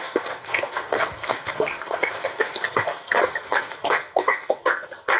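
Scattered applause from a small audience, the individual hand claps distinct and irregular, several a second; it cuts off suddenly at the end.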